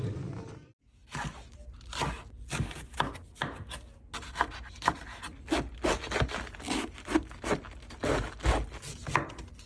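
Kitchen food preparation: a string of irregular short knocks and scraping strokes, about two or three a second, like food being cut or scraped.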